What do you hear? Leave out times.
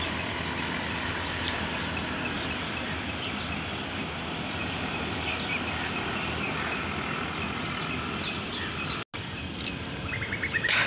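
Birds chirping over a steady background rush.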